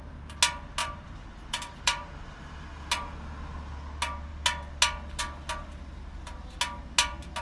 rain gutter, tyrševa - water drops, behind old gutter